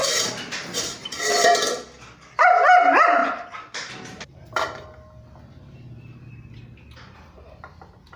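A German Shepherd-type dog paws a stainless steel bowl, scraping and clattering it on the tile floor, begging for food. About two and a half seconds in she gives a short whining bark, followed by two sharp clinks of the bowl, then only faint clinks.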